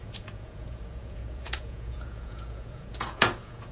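A few light clicks and taps of a pointed craft tool and fingertips on paper while peeling the paper backing off mini foam adhesive dots, the sharpest clicks near the end.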